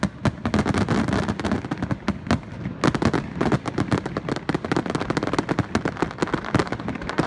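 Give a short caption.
Fireworks display: a rapid barrage of aerial shell bursts, dense overlapping bangs and crackling.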